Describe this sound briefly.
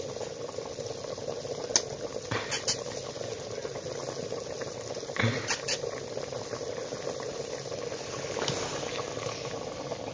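A metal cooking pot bubbling steadily over an open wood fire, with a few sharp clicks scattered through.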